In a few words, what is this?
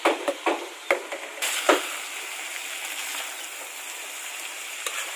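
spatula in wok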